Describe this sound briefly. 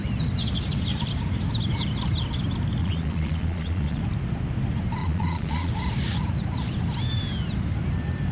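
Outdoor wildlife ambience: scattered bird chirps and, a few times, short trains of rapid even pulses from a calling animal. Underneath are a steady low rumble and a thin, steady high-pitched whine.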